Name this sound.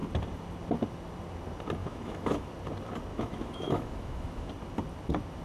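fishing gear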